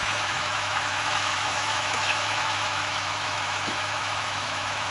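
Diced onions sizzling steadily in hot vegetable oil in a frying pan.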